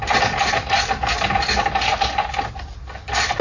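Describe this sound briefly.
Ratchet wrench clicking in rapid runs while the nuts on the electric scooter's rear hub-motor axle are tightened down.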